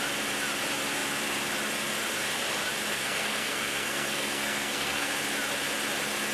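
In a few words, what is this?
rotary tool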